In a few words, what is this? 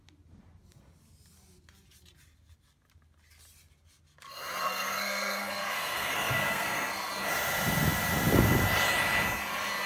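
air blower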